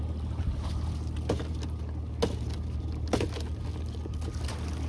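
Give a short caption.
Small workboat's motor running slowly with a steady low drone while water trickles and splashes along the hull as the boat runs a crab trotline.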